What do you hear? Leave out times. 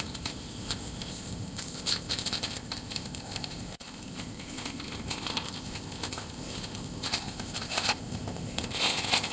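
Die-cast metal model bus pushed by hand over rough concrete: its small wheels roll with a gritty rattle and scattered clicks. The sound breaks off briefly several times.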